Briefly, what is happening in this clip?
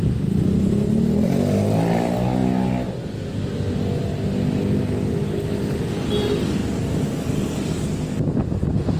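Motorcycle engine pulling away.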